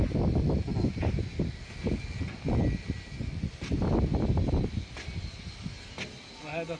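Men's voices talking and calling out on an open deck, over a constant low rumble of wind on the microphone; one voice comes through most clearly near the end.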